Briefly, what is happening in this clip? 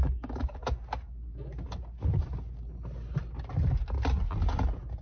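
Irregular light clicks and knocks of plastic console parts being handled and shifted while the charger's wire is fed through a drilled hole.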